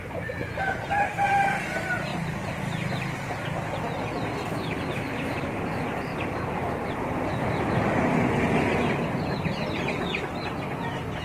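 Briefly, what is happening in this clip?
Wild chicken (red junglefowl) clucking and calling.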